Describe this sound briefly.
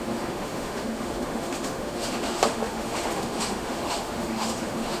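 Spoon stirring a wet macaroni-and-cheese mixture of milk and egg in a metal pot: soft wet sloshing, with a few sharp clinks of the spoon against the pot. A low steady hum runs underneath.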